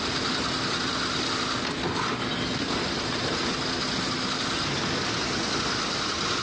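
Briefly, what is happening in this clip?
Chain-link fence weaving machine running, weaving galvanized wire mesh: a loud, steady mechanical clatter with occasional sharper knocks.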